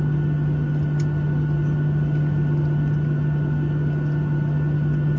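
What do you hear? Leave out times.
Steady drone inside the cabin of a Boeing 737-800 standing on the apron, with a strong constant low hum and a faint steady high whine. A couple of faint clicks can be heard.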